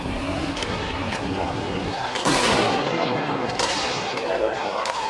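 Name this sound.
explosion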